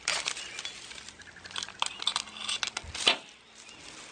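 Kitchen knife cutting open a vacuum-sealed plastic bag on a cutting board: plastic rustling with sharp taps and scrapes of the blade, the loudest a sharp click about three seconds in.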